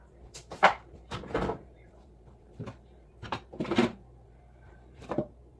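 Cookware handled on the stove: five short knocks and scrapes spread over several seconds, the loudest about a second in.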